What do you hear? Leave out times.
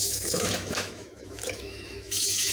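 Handheld shower sprayer hissing as it sprays water onto a wet rabbit in a plastic tub to rinse out the shampoo, with water splashing in the tub.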